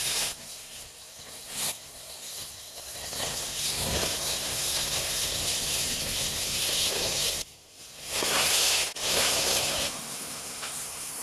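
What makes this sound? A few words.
cutting torch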